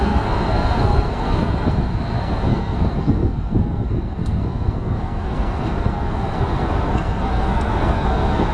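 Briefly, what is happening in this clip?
Steady low rumble of heavy construction machinery and road traffic, with a faint high steady whine.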